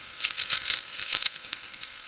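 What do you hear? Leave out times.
Ghillie suit and dry foliage rustling and crinkling in patches as the player shifts through the brush.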